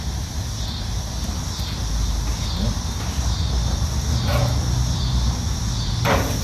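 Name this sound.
grill utensil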